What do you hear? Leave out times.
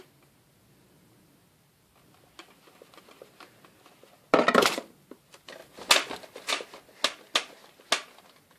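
Hands handling a top-loading CD player and a CD.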